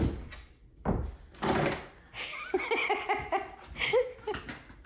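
A small monkey jumping and banging against a wooden closet door: two dull thumps, then the door rattling as it is pushed open, with a sharp click near the end. In the middle, a quick run of short high-pitched calls.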